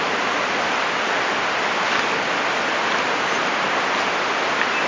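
River rapids, water rushing over and around boulders in a steady, even wash of noise.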